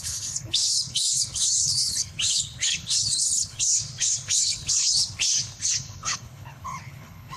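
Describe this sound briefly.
Newborn long-tailed macaque screaming.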